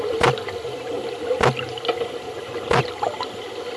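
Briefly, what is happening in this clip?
Underwater sound in a pool heard from a submerged camera.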